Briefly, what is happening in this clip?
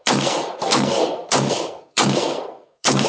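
AR-15 pistol with a 7.5-inch barrel firing .223 Remington 55-grain rounds in steady semi-automatic fire.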